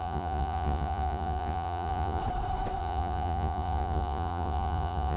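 Riding an Ariel Rider Grizzly e-bike at steady speed: wind rushing over the microphone and road rumble, with a steady high whine.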